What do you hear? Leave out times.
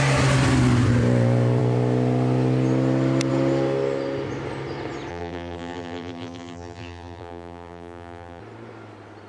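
Historic rally cars passing one after the other at full throttle, engines revving hard.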